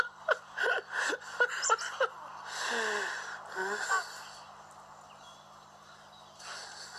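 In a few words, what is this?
laughter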